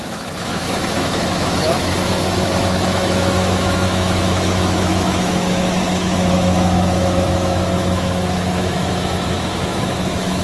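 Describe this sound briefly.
Kubota DC68G combine harvester's diesel engine running steadily under load while it cuts and threshes rice, a constant low hum under a dense mechanical rush from the cutting header and threshing drum.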